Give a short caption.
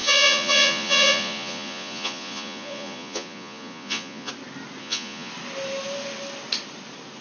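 A vehicle horn honking in four short blasts.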